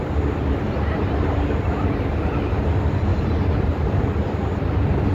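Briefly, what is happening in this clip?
Steady low rumble of outdoor background noise, with a faint hum underneath.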